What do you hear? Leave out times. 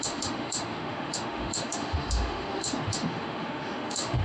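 Computer mouse clicks and keyboard key presses at an irregular pace while 3D models are moved and rotated, over a steady background hiss and hum, with a few dull low thumps.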